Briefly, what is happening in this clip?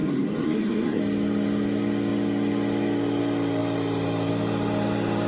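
Riding lawn mower's engine running steadily at working speed, a constant droning hum that grows a little louder as the mower approaches.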